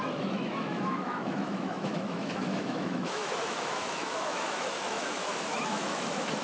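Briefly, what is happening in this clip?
Stand-up steel roller coaster train running along its track and through its loop, a steady loud rushing noise with a low rumble underneath.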